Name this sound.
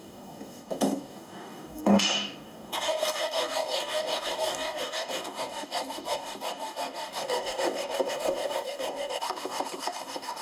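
drill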